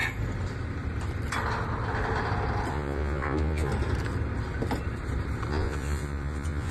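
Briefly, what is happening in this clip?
A vehicle engine running steadily in the background, with scattered knocks and a rustling, scraping patch of debris and insulation being pulled off a trailer.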